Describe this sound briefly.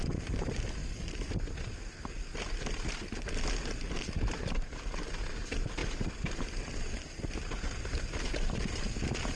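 Giant Glory downhill mountain bike riding fast over dirt and rock: a steady rumble of knobby tyres under many sharp knocks and clatters as the bike hits rocks and bumps, with wind buffeting the microphone.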